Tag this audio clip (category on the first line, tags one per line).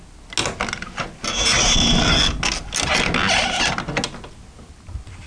Sound effects > Objects / House appliances
Squeak
Creek
hindge
door
Wooden